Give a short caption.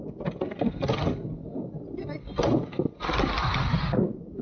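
Motorcycle ride heard from the rider's helmet microphone.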